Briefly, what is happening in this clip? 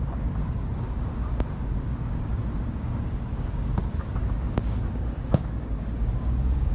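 A few sharp thuds of a futsal ball being kicked on artificial turf.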